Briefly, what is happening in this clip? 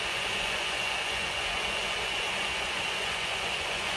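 Electric hand blender running steadily on its mini chopper bowl, puréeing chilli and citrus juice into a marinade.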